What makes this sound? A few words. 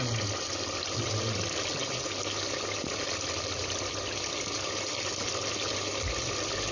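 simmering curry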